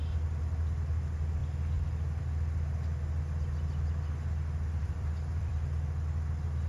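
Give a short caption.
A heavy truck engine running steadily, a deep even rumble.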